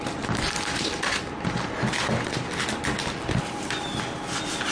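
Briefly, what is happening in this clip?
Rustling and crinkling of paper envelopes and plastic sticker sleeves being handled on a desk, with scattered sharp clicks and taps.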